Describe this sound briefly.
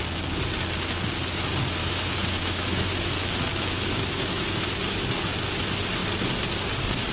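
Suzuki Jimny driving, heard on board: the engine's low drone under a steady rushing noise.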